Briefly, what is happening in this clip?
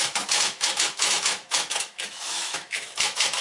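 Sears Tower Electric typewriter, built on Smith-Corona 5TE-series electric works, typing in quick runs of keystrokes with a few brief pauses between bursts.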